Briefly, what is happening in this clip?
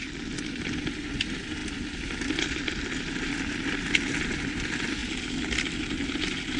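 Electric mountain bike riding a gravel track.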